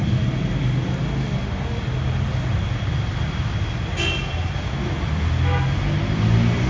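Road traffic going by: steady engine rumble from passing vehicles, with a short horn toot about three and a half seconds in and a louder vehicle passing near the end.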